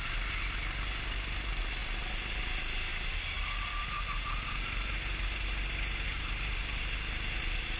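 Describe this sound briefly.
Racing kart engine running hard on track, recorded onboard: a loud, steady drone whose pitch sweeps up and down a few times as the revs change.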